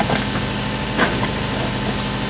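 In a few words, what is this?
shovel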